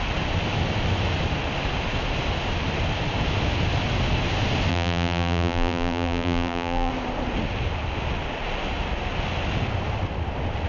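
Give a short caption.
Airflow rushing over a wing-mounted camera's microphone during hang glider flight: a steady, loud wind rush with a low rumble.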